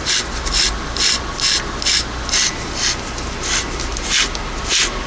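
Singer PA9-8 sewing machine motor's armature turned by hand at its worm-gear shaft, the brushes giving a light scraping stroke on the commutator about twice a second. It runs smooth, which the owner takes as a sign that there are still brushes in it and the bearing is okay.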